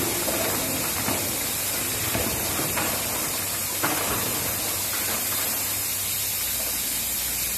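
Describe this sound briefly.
Iron ore sliding out of a tipping haul truck's dump body into a crusher hopper.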